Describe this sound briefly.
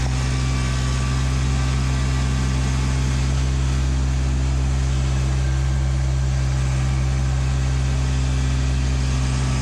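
Kubota LX2610 compact tractor's three-cylinder diesel engine running at a steady speed while the front loader works a grapple into the ground.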